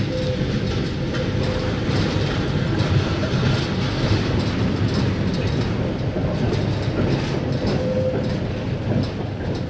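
Tatra T6A5 tram running along the track between stops: a steady rumble of steel wheels on rail with repeated clicks, and a faint tone that comes and goes. It gets a little quieter near the end.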